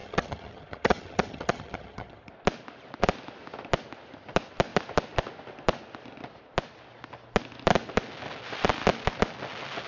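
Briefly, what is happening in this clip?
Fireworks display.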